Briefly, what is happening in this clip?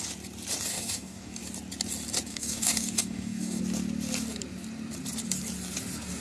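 Crumpled paper and newspaper rustling and crinkling in irregular scratchy bursts as a kitten paws and scrambles over it, with a low steady hum underneath.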